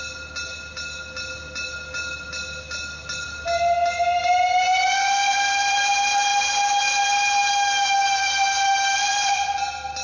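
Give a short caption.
Steam locomotive approaching under steam.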